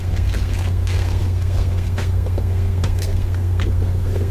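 A few faint crinkles and clicks of bubble-wrap packaging being handled, over a steady low hum.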